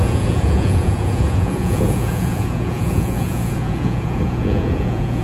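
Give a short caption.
Toronto Rocket subway train heard from inside the car while running through a tunnel.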